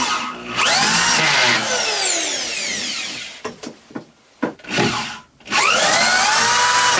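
DeWalt DW272 corded drywall screw gun driving fine-thread screws through ceiling drywall into metal hat channel, twice. Each time the motor whines up to speed, drives the screw and then winds down with a falling pitch. A few sharp clicks fall between the two.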